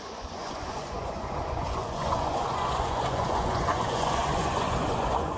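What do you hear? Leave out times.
Boats out on the water: a steady wash of engine and water noise with no clear tone.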